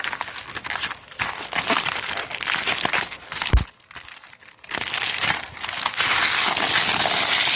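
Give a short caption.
Plastic shrink-wrap crinkling as it is torn and peeled off a Blu-ray case, in long rustling stretches.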